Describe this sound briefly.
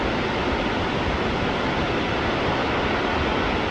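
Steady rush of water from the 350 m Shōmyō Falls and the rapids of the rocky river below it, an even roar with no breaks.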